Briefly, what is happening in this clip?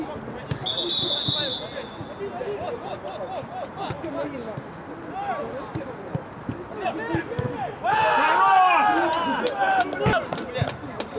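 Amateur football match on an artificial pitch: players calling out, with repeated sharp thuds of the ball being kicked.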